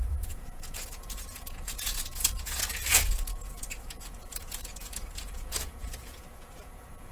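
Hands crinkling a foil trading-card pack wrapper and sliding cards against one another, with irregular crackles and scrapes. The loudest crinkling comes about two to three seconds in.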